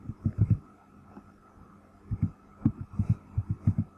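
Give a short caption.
Computer keyboard typing, the keystrokes heard as short low thuds in three bursts, over a faint steady hum.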